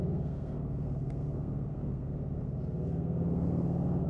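Motorcycle engine running steadily at cruising speed, heard from on the bike itself, growing slightly louder about three seconds in.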